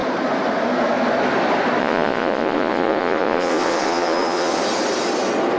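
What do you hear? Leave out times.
Passenger train hauled by a Class 90 electric locomotive rolling past close by, with a steady rumble of wheels on rail.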